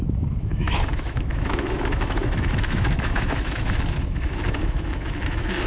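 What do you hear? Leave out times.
Wind buffeting the helmet camera's microphone and tyres rolling fast over a dirt trail on a downhill mountain bike, with a steady low rumble and scattered knocks and rattles as the bike goes over bumps.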